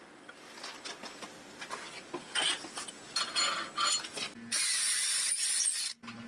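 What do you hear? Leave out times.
Scattered clicks and knocks of parts being handled.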